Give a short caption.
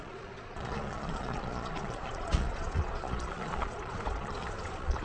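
Pot of kimchi nabe bubbling and popping on an induction cooktop.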